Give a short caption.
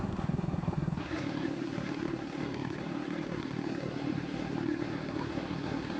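Motorcycle engine running steadily while riding, over a rushing hiss.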